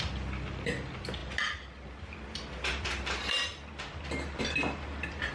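Scattered clinks and taps of plates and eating utensils during a meal, with two sharper knocks about one and three seconds in, over a steady low hum.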